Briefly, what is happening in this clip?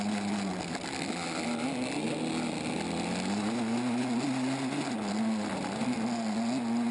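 Dirt bike engine heard from on board while riding a motocross track, its pitch repeatedly climbing and dropping as the throttle is opened and closed through the turns and straights.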